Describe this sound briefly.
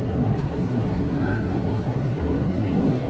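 Steady, loud, low rumble in an underground metro station, with a few short high beeps.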